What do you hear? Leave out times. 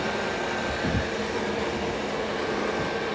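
Steady whirring hum of robot vacuum-mops and their base stations running.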